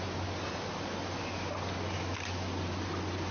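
Steady low hum with faint scattered chirps, and one sharp click about two and a half seconds in.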